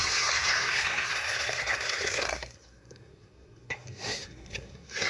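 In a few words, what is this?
pouring water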